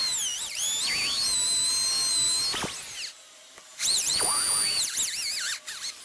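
Corded electric drill boring into a hardwood block: a high-pitched motor whine that sags and recovers in pitch as the bit bites. It stops about three seconds in, starts again about a second later, and winds down near the end.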